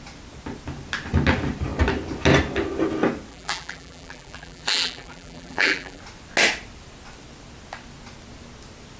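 Clear plastic case being fitted onto an iPhone 13 mini: a couple of seconds of scraping and knocking as the phone is pushed in, then four sharp snaps as the case's edges pop over the phone, the loudest about four and a half seconds in.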